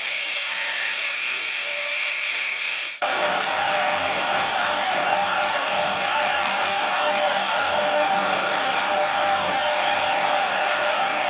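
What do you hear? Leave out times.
CNC wood router spindle running as it carves wood: a steady high whine with hiss, some tones coming and going with the cut.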